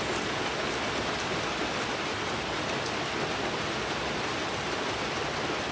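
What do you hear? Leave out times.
Steady rain falling: an even hiss with fine ticks of drops.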